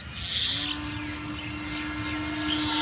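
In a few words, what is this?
RC airplane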